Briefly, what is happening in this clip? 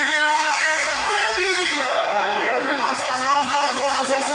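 A man speaking continuously, the match commentary, with other voices overlapping at times.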